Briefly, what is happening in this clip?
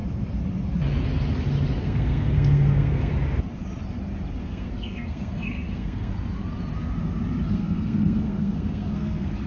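Outdoor city-park ambience: a steady low rumble of distant traffic.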